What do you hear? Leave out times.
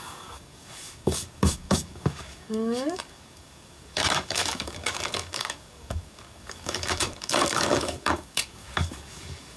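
Irregular sharp taps and clicks with rustling, from objects being handled on a desk.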